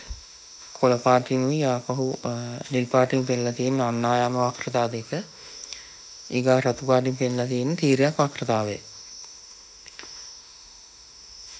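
A man lecturing in two stretches of speech, with a steady high-pitched background drone under it throughout.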